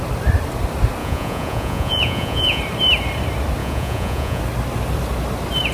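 A songbird whistling a short phrase of three notes, each dropping in pitch at its end, given twice. Faint outdoor rumble lies under it.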